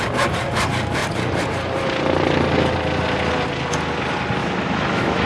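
Helicopter flying overhead, a steady drone of engine and rotor. The last hand-saw strokes on wood die away in the first second or so.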